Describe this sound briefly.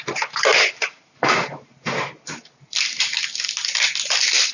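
Trading card packs and boxes being torn open and handled: irregular crinkling and rustling of wrappers with small clicks, in several clusters separated by short pauses.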